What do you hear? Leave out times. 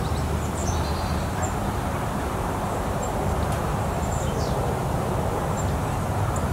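Outdoor backyard ambience.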